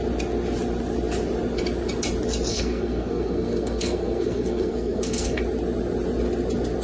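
Kitchen knife peeling a raw beetroot: faint, irregular short scrapes and clicks of the blade against the skin, over a steady low hum.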